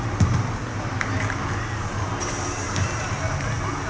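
Outdoor football-pitch ambience: a steady low rumble with faint distant voices, and a single thump about half a second in.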